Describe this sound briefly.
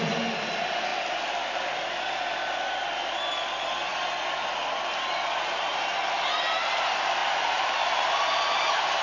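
Large concert crowd cheering and clapping in a steady din between songs.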